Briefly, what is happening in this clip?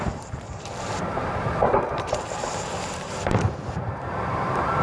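Fireworks display bursting: a series of sharp bangs at irregular intervals, sometimes two or three close together, over a steady background rumble.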